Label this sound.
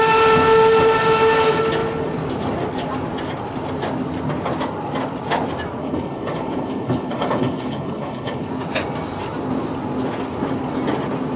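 steam train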